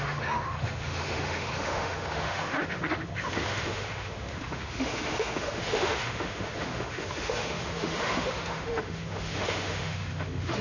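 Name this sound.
duck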